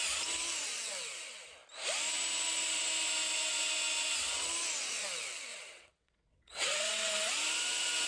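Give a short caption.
Electric drill boring holes through wooden knife-handle scales in three runs, each whine rising as the motor spins up and falling away as it stops.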